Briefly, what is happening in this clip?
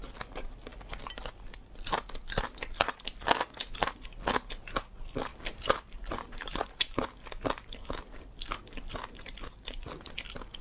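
Close-miked chewing of fried chicken bones and cartilage: a dense, irregular run of sharp, crisp crunches between softer chewing sounds.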